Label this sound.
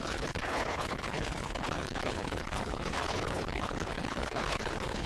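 wind noise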